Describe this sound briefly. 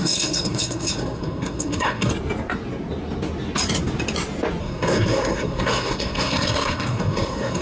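Table and eating noises: scattered light clicks and taps of chopsticks and tableware.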